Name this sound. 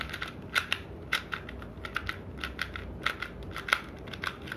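Rubik's cube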